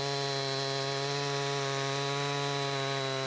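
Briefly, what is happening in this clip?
Ported Coocheer 6200 clone two-stroke chainsaw with an opened-up muffler, tuned to about 13,000 rpm.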